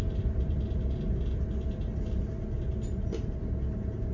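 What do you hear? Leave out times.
SBB RBDe 560 'Domino' electric multiple unit running along the line, heard from inside the driver's cab: a steady low rumble of wheels and running gear.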